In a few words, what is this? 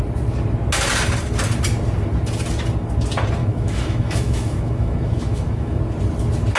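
kitchen clatter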